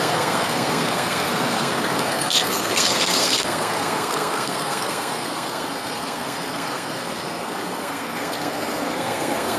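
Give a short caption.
Model electric train running along the layout track with a steady rolling noise.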